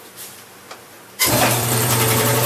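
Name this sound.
air compressor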